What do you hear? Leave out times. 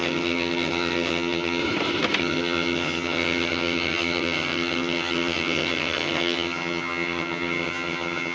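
Steady roar of a large open burner firing under a big kadhai, with the hiss of pooris deep-frying in the oil.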